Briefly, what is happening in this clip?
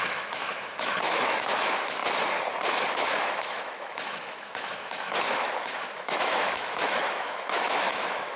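Winda 'Fun Fuel' 50-shot consumer fireworks cake firing: a rapid, unbroken string of shots and aerial bursts.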